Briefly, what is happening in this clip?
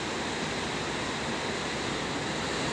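Ocean surf breaking and washing over a rocky shore: a steady rushing of waves with no separate crashes standing out.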